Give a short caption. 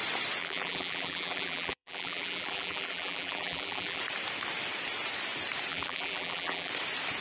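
Heavy rain falling steadily, an even hiss with scattered sharp drop taps.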